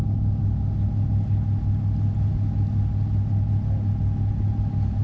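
Tour boat's engine running steadily under way: a constant low drone with a thin, steady higher whine over it and the rush of water along the hull.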